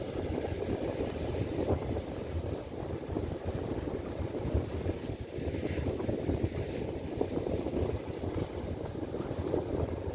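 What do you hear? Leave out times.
Gusty wind buffeting the microphone, a fluctuating low rumble, over rough surf breaking on a sand beach.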